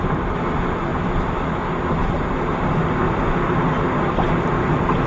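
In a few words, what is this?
road noise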